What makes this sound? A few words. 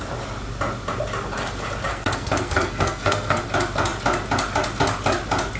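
stirring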